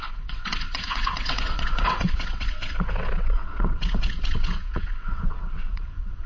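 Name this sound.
paintball marker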